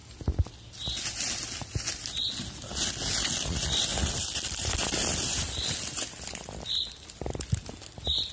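Dry fallen leaves and twigs rustling and crackling while a freshly picked porcini mushroom is handled, with a louder burst of crunching through the middle and a few small snaps near the end.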